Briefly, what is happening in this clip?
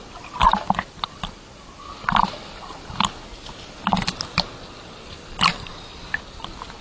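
Small waves slapping and sloshing against a waterproof action camera's housing at the waterline: a dozen or so irregular short knocks and splashes.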